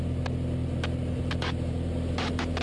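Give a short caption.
Aerobatic plane's engine droning at a steady pitch, heard from inside the cockpit during a high-speed dive, with a scatter of short sharp clicks.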